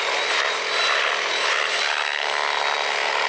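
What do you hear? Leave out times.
Radio-controlled model helicopter flying aerobatics, its motor and rotor whine rising and falling in pitch as it swoops and turns.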